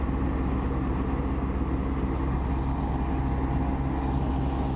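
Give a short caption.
Baldwin-Lima-Hamilton RS-4-TC 48-ton diesel-electric locomotive's engine idling steadily: an even, loud low rumble with a steady whine over it.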